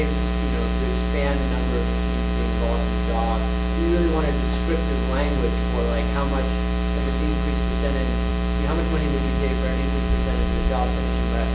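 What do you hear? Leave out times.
Steady electrical mains hum with a buzzing comb of overtones, with a faint, distant voice talking underneath it.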